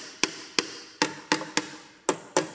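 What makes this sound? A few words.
cooling fan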